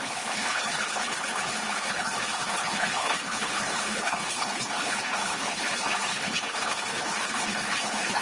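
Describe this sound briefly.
A steady stream of water pouring into a large stainless-steel basin already full of water, a continuous splashing gush.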